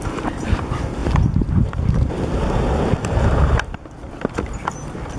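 Footsteps and dog paws crunching on icy packed snow, over a low rumble that drops away about three and a half seconds in, right after a sharp click.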